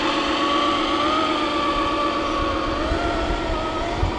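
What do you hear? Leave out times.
Radio-controlled Peterbilt model truck's electric drive whining.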